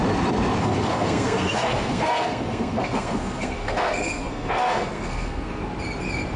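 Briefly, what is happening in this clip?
Iyotetsu 50-series tram running slowly into the terminal stop, its wheels clacking several times over the rail joints and points.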